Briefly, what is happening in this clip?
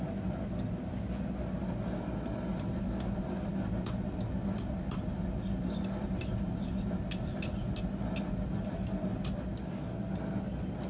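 Scattered light metal taps and clinks as a red-hot mild-steel coil is worked on an anvil with hammer, tongs and a bending bar, over a steady low drone.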